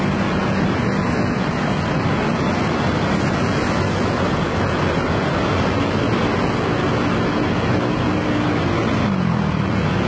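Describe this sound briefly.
Massed motor scooters riding past, many small engines running together in a steady, even wash of engine and road noise.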